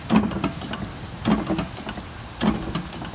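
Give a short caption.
1881–82 Rider two-cylinder hot air engine running slowly while warming up.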